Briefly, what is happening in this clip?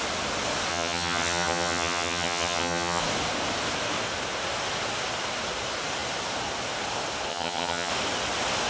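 Hurricane wind and heavy rain make a steady rushing noise that swells and falls in gusts.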